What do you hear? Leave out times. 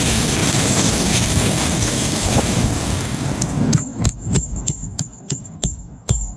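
Steady rushing water noise.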